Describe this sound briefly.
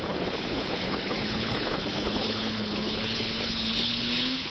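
A Mazda MX-5's four-cylinder and a BMW E30 320i's straight-six revving hard as the two cars spin donuts on sand. The engine pitch climbs, holds high and wavers up and down as they circle.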